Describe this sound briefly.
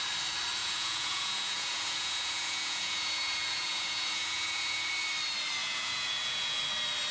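Corded electric drill running a hole saw through a wooden door to bore a deadbolt hole, the motor whining steadily under load.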